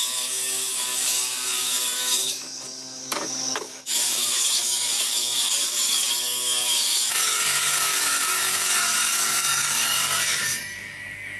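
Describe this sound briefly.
Table saw ripping plywood sheet: a steady, noisy cutting sound over the whine of the running blade. It drops away and comes back abruptly several times.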